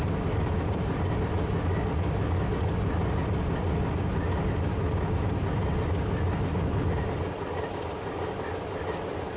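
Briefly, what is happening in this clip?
Alco RS-3 diesel locomotive's engine running, heard from inside the cab as a steady low rumble.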